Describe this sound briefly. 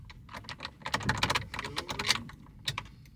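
Ignition key being turned and jiggled over and over in a Jeep's steering-column lock, giving rapid clicking and keyring rattling in runs after a short quiet spell. The engine doesn't crank because the battery is dead.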